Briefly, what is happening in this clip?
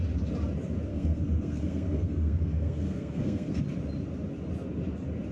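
BKM-60102 tram running along the line: a steady low rumble of wheels on rails.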